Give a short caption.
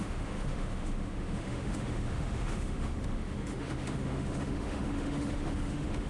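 Heavy rain pelting a car's windshield and roof, many sharp drop impacts ticking, over the low steady rumble of the car driving on a wet road.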